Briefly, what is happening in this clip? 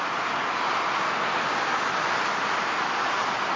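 Steady rushing noise of jet engines at an airport, even in level throughout.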